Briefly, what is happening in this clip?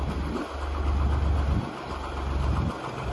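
Zetor 4718 tractor's three-cylinder diesel engine running steadily, warmed up and running smoothly after a cold start on a frosty morning.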